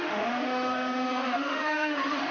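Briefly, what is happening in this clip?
Many calves bawling over one another without a break, overlapping calls rising and falling in pitch, with a few sharp knocks among them.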